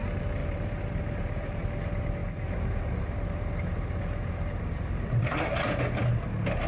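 Hitachi tracked excavator's diesel engine running steadily at idle. About five and a half seconds in there is a brief louder burst of noise, lasting roughly a second and a half, as the machine works.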